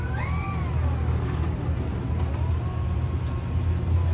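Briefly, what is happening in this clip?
An animal calling in drawn-out, pitched cries that glide up and down.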